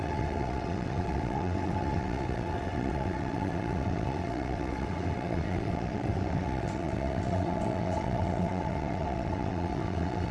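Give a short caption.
Taipei Metro train running on the Tamsui line, heard inside the carriage.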